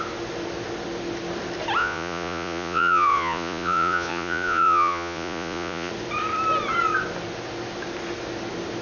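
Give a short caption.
Two-week-old kittens mewing.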